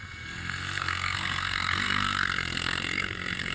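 Quad bike (ATV) engine running steadily while riding through mud and water, under a loud hiss of spray and wind that swells toward the middle.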